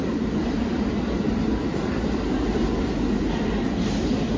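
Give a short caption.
A New York City subway train running alongside the platform close by: a loud, steady rumble and clatter of wheels on the rails.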